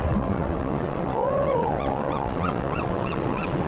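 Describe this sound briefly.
Outdoor soundscape.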